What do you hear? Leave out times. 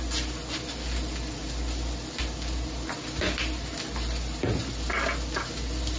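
Spice shakers being shaken over a griddle pan of diced onions and peppers, with scattered light clicks and taps of the shakers and cookware. A steady low hum runs underneath.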